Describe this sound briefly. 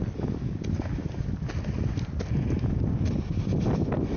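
Wind buffeting the camera microphone: an uneven low rumbling rush that swells and fades.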